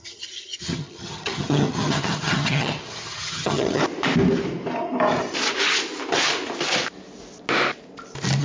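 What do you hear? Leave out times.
A run of food-preparation sounds: utensils scraping and knocking on a pan, bowls and a wooden board, with many short sharp knocks between stretches of scraping.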